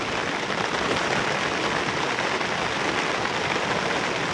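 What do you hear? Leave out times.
Steady rain falling on a tent's fabric, heard from inside the tent.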